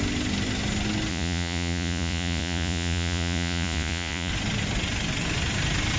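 Engine of a Bandros open-sided tourist bus idling at the curb: a steady low rumble, with street traffic noise around it.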